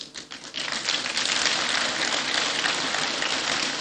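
Audience applauding. The clapping builds up within the first second and then holds steady.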